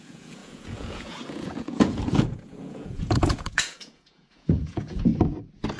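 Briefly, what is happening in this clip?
Fishing gear being handled: a white plastic crate and kayak equipment bumped and shifted, giving irregular knocks and thumps with scraping and rustling between.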